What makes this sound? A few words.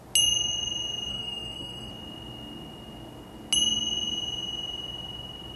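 chime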